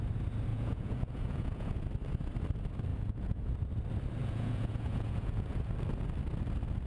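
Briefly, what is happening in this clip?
Honda CB500X motorcycle's parallel-twin engine idling.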